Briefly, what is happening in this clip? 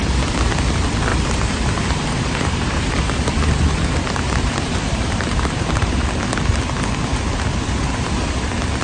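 Steady rain falling on pavement and other hard surfaces.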